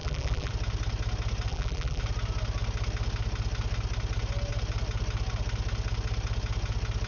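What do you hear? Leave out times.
A farm vehicle's engine idling steadily close by, with an even, rapid pulse and no change in speed.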